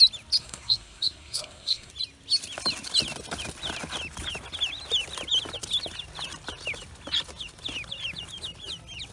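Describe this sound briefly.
A brood of newly hatched Pekin ducklings peeping constantly: many short, high, falling peeps overlapping.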